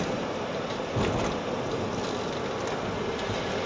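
Steady road noise of a moving car heard from inside its cabin, with a brief knock about a second in.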